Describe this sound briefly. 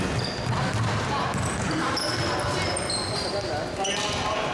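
A basketball bouncing on a hardwood gym floor during full-court play, with short high sneaker squeaks and players' voices echoing around the hall.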